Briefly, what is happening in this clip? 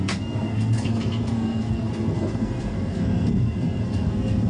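Tram running along street track: steady rolling rumble with scattered sharp clicks.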